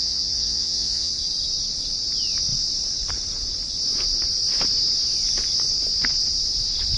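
Steady, unbroken high-pitched shrill of insects, with a few faint ticks scattered through it.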